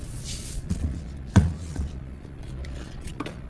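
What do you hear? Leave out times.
Salt poured from a shaker onto raw vegetables in a stainless steel pot, a brief hiss of grains.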